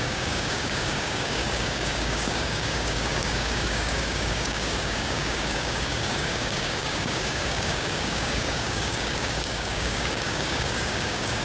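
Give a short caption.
Steady rain falling under a tree onto wet ground and a puddle, an even hiss with scattered louder single drops.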